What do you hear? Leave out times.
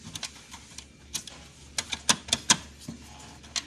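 Irregular sharp plastic clicks and knocks from an electric oven's push-button switch mechanism being handled and worked, some in quick runs of several clicks.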